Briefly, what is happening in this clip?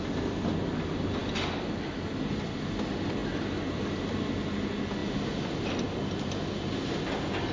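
Heavy metalworking shop noise. Metal parts clank and knock over running machinery.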